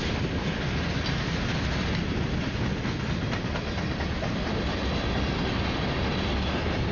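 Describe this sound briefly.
Freight train cars (covered hoppers and tank cars) rolling past, with a steady rumble and wheels clicking over rail joints, and a faint high squeal from the wheels.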